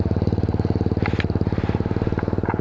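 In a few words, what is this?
fishing reel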